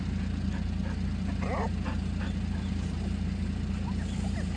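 Kei mini truck's small engine idling steadily.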